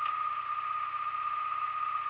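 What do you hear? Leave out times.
Motorcycle engine idling steadily, with a steady high whine over a low hum.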